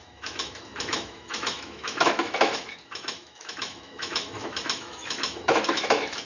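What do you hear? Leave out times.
Homemade automatic revolver-cylinder cigarette-making machine running, filling filter cigarettes with moist kretek tobacco: a fast, busy clicking of its mechanism.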